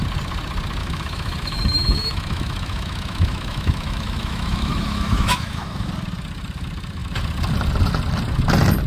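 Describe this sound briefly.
Farm tractor diesel engines working hard under load as two tractors push against each other, a dense low rumble that swells and falls.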